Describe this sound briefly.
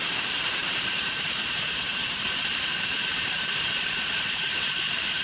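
Electric grain mill running steadily, grinding a hopperful of dried seeds and split pulses into meal. Its motor gives a loud, steady whine over a grinding hiss.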